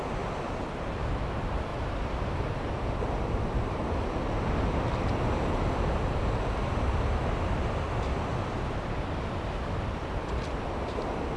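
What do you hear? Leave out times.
Steady noise of sea waves breaking on a sandy beach, mixed with wind rumbling on the microphone.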